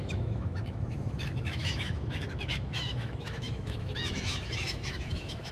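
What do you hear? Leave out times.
A flock of black-headed gulls calling, with many short, harsh squawks overlapping, as they squabble over bread thrown onto the water. Under them runs a steady low rumble.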